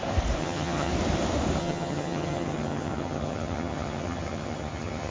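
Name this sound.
ocean waves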